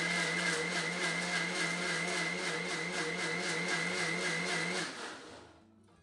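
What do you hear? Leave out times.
Electric mixer-grinder blending muskmelon pieces with sugar and water in a stainless steel jar.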